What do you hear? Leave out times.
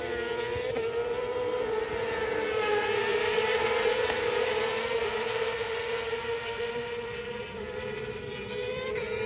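A pack of racing motorcycles at high revs through a bend: many engine notes overlap, wavering up and down as the bikes shift and pass.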